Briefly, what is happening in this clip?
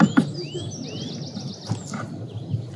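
Knife cutting raw lamb on a wooden cutting board.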